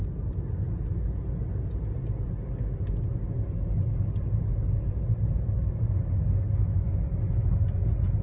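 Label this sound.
car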